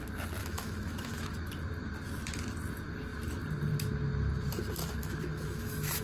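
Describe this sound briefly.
Wooden chopsticks clicking and scraping on a plastic food tray while pulling apart a crumb-coated fried sardine, with a few sharp clicks and some crackle over a steady low hum.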